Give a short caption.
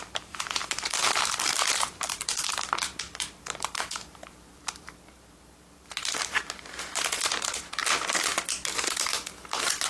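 Plastic food wrappers crinkling under the hands as a swiss roll cake's wrapper is opened.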